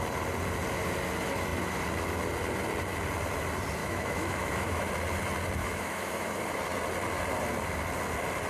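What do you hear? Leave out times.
DJI Matrice 300 quadcopter's propellers whirring steadily as it hovers and manoeuvres, with a constant high tone.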